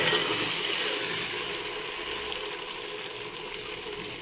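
Sliced okra and onions sizzling as they fry in an aluminium pot, gradually growing quieter, with small clicks of a metal spoon against the pot as they are stirred. The okra has fried until its slime has cooked off.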